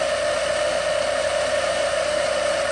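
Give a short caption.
Chicago Electric portable band saw starting up and running steadily, its blade sawing slowly through a piece of steel with an even, unbroken whine.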